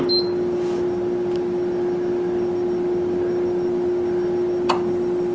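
Push-button click of a Go Power remote on/off switch as the inverter is switched back on, with a second click just after and a short high beep. A steady hum runs underneath, and a small click comes about five seconds in.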